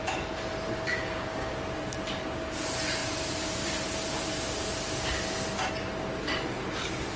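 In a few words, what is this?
workshop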